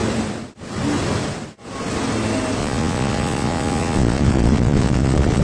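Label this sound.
fan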